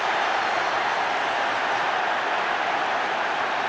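Large stadium crowd cheering after a goal, a steady, unbroken roar.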